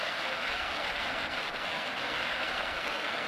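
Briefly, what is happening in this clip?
Waterfall: thin streams of water falling from a rock ledge and splashing onto the rock and shallow pool below, a steady hiss.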